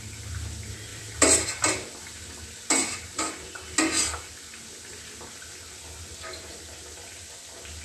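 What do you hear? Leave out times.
A wire-mesh skimmer clinks and scrapes against a steel pot in irregular clusters of sharp metallic clicks as syrup-soaked puris are lifted out and drained. Under it runs a low steady sizzle of puris frying.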